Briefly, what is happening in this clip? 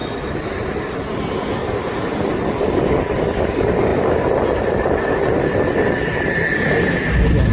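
Traffic and road noise from driving through city streets, with a faint steady whine throughout.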